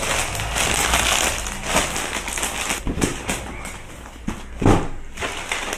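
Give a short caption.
Plastic packaging and gift-wrapping paper crinkling and crackling as they are handled, with a few sharper rustles and knocks.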